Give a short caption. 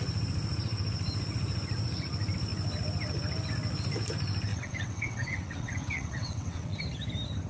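Munias (emprit) chirping in short, quick series of thin high notes around a bird trap.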